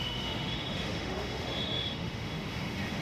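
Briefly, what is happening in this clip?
Busy city street traffic noise.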